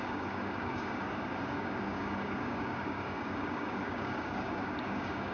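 Steady hum and rushing noise of a running machine. A plate clinks sharply near the end.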